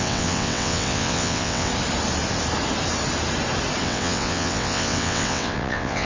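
Aerosol pressure-pack can of Sika underbody coating spraying in a steady hiss, which stops about five and a half seconds in.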